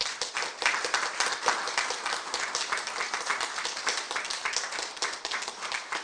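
Audience applauding: many hands clapping together, starting all at once.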